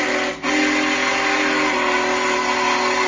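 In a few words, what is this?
steam locomotive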